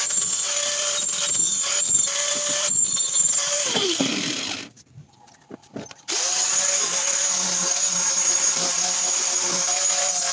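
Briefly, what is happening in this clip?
Electric angle grinder running against plywood with a steady whine.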